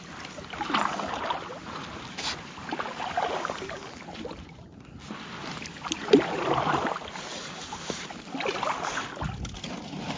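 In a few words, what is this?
kayak paddle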